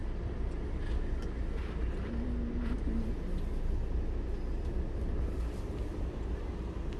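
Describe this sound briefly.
Town street traffic: car and coach engines running and moving slowly past, with a car horn sounding.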